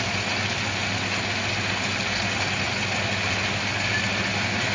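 Thai chilli paste cooking in oil in a frying pan, a soft even sizzle over a steady low hum.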